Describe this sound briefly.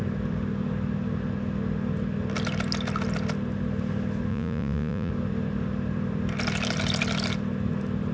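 Prototype 'Cicada' fishing lure running in a bucket of water: its 8×16 mm coreless DC motor hums steadily while the spinning wing blades churn and slap the surface.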